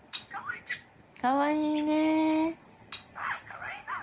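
Pet budgerigar vocalizing. A sharp click about a third of a second in and a few short chirps are followed by one long, flat-pitched, buzzy call held for over a second, like a talking budgie drawing out a mimicked vowel.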